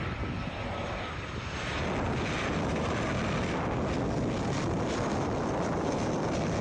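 Jet engines of a low Boeing 737 airliner on its landing approach: a loud, steady jet noise that grows louder about two seconds in, with a faint high whine at first.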